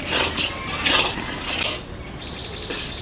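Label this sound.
spatula stirring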